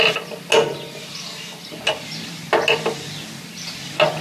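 About six sharp metallic clicks at uneven intervals as a 9/16 wrench is fitted and turned on a brass hose barb threaded into a T fitting on a fuel regulator.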